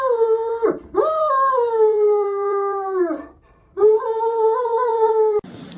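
A dog howling: three long, high howls, the second sliding down in pitch as it fades out, the third cut off abruptly. A steady hiss follows for the last second or so.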